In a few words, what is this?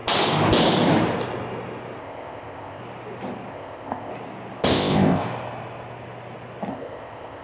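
gunshot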